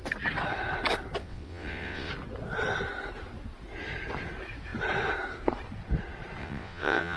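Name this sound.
breathing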